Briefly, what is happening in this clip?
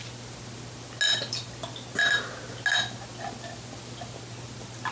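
Beer bottle opened and poured into a pint glass.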